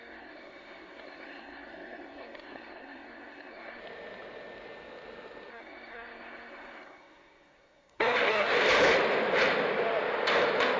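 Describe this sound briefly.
A low, steady hum.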